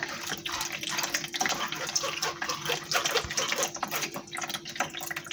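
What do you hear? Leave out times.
Blended fruit juice trickling and dripping through a fine metal mesh sieve into a plastic bowl, with a metal spoon scraping and pressing the pulp against the mesh in many small clicks and scrapes. A faint steady hum sits underneath.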